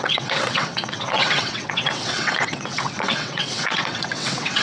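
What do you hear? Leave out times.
Smooth river stones clacking and knocking against one another as they are lifted and set down in shallow water, with small wet splashes.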